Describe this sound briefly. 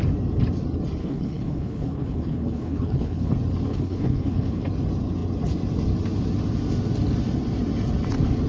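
Vehicle driving on a rough dirt and gravel road, heard from inside the cab: a steady low engine and road rumble with occasional clicks and rattles.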